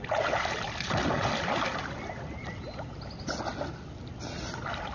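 Pool water splashing as a toddler goes into it, loudest about a second in, then light sloshing and lapping as he paddles.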